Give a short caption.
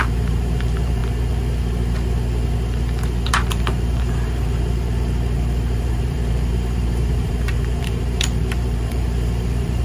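A steady low hum, with a few light clicks and taps from hands pressing clear plastic film onto a foam board frame.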